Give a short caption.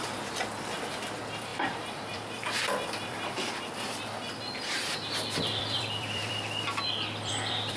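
Meat sizzling on a grill with scattered sharp clinks and taps of metal grilling utensils.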